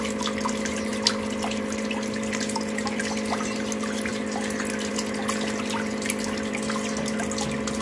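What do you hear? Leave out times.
Water swirling and draining in a whirlpool vortex, with a steady hum from the machine that drives it and scattered small splashes and clicks.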